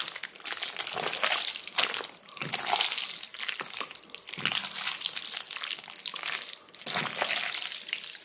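Wet, sticky squelching and clicking of jajangmyeon noodles being stirred through thick black bean sauce, going on unevenly throughout.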